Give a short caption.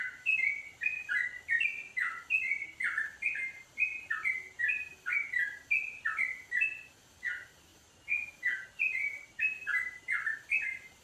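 Yellow-vented bulbul (trucukan) singing loudly in quick runs of short whistled notes.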